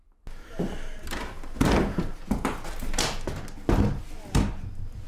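Footsteps and knocking thumps on old bare wooden floorboards, about two a second, starting suddenly about half a second in.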